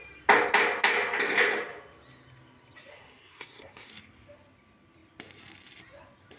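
Metal clattering: a quick run of sharp metallic knocks with a ringing edge about half a second in, then scattered lighter taps and clicks.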